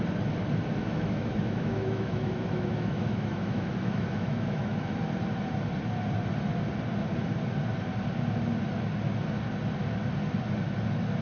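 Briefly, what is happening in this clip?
Running noise inside a JR Central 313 series electric multiple unit's motor car: a steady rumble of wheels on rail and traction motors, with faint motor tones slowly falling in pitch as the train slows along a station platform.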